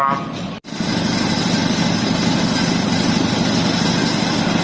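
A vehicle engine idling, a steady low hum that holds at one level after a sudden cut just under a second in.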